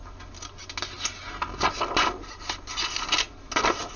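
Glossy magazine page being handled and turned by hand: a run of crisp paper crackles and rustles, with the sharpest snaps a little after two seconds in and again near the end.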